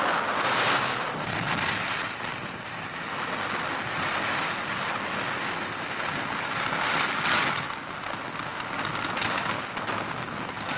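A large demolition blast at the water's edge: a sudden bang, then a long, dense rumble as the plumes of water and rock rise and fall back, swelling again about seven and a half seconds in.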